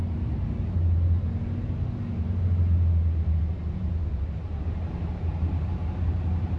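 Mercedes-Benz O530 Citaro bus heard from inside the passenger cabin on the move: a steady low engine drone with road noise, easing a little about halfway through.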